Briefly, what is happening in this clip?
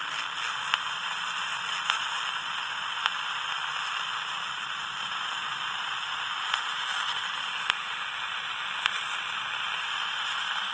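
Steady radio static hissing from the speaker of a Danita 86 six-channel radio tuned to an empty channel, with faint scattered clicks.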